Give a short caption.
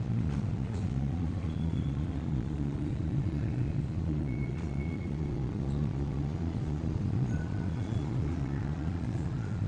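MTR metro train running along the platform behind platform screen doors: a steady low rumble and hum.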